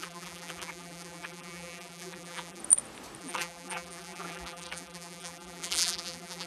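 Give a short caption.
A cat's claws scratching and catching on a carpet-covered cat-tree post as it climbs and bats at a string toy: scattered irregular clicks and short scratchy rustles.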